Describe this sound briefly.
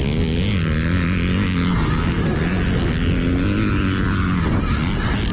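Dirt bike motors running hard in a motocross race.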